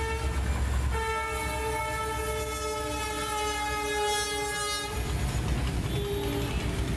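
Indian Railways WDG4G diesel locomotive's air horn: a short blast, then a long blast of about four seconds that cuts off about four and a half seconds in. Under it runs a heavy low rumble as the train passes at speed.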